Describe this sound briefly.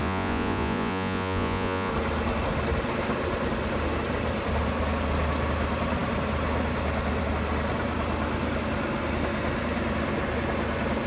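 1963 Chris-Craft Sea Skiff's V8 inboard engine idling steadily.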